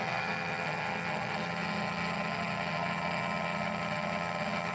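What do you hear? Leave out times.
The motor of a small bench drill press runs steadily while drilling tiny brass parts.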